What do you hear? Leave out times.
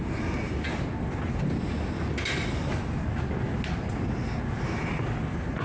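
Steady low rumble of an enclosed steel machinery room, with a few scattered knocks and clicks.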